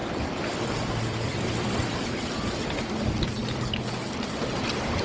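Small waves washing and lapping against granite jetty rocks, a steady rushing sound, with a faint low drone that comes and goes.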